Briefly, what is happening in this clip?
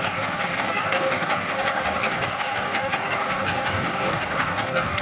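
Walk-behind paddy reaper's small engine running steadily as the machine cuts standing rice, with a fast, even rattle over the engine note.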